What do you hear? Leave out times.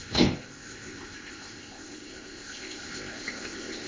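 Newly installed Kohler silent fill valve refilling the toilet tank after the supply is turned back on: a steady hiss of running water.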